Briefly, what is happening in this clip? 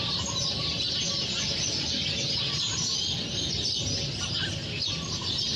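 Steady background chirping of many small birds, a dense high-pitched twittering that never stops, with a few fainter lower calls now and then.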